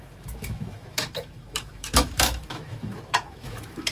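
Irregular sharp clicks and knocks of fishing tackle and the boat as a rockfish is reeled up and swung aboard, about a dozen in all, the loudest pair a little past two seconds in.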